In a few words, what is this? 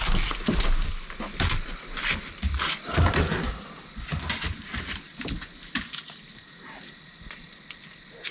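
knocking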